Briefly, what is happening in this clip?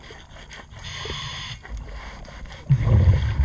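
Scuba diver breathing underwater through a regulator: a short hiss on each inhale.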